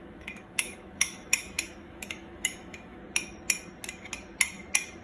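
A spoon clinking against a dish as tahini sauce is drizzled over a plate: a quick, uneven run of about fifteen sharp, ringing taps, a few of them much louder than the rest.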